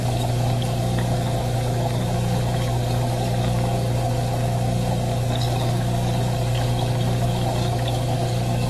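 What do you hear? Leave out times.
Aquarium filter running: a steady low hum with faint trickling water.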